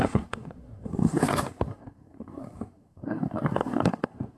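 Handling noise on the phone's microphone: three bouts of close rustling and crackling clicks as the phone is moved in the hand.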